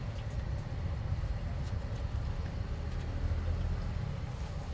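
Steady low rumble of road traffic, with a few faint clicks of metal cooking utensils.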